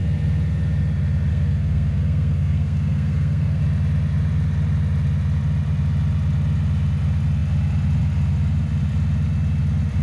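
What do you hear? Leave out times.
Trike engine running at a steady idle, with no revving.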